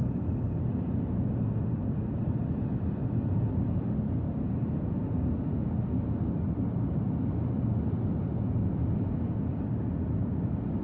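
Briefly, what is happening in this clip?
Steady low rumble of a car cruising at highway speed, heard inside the cabin: tyre and road noise with the engine under it, even throughout.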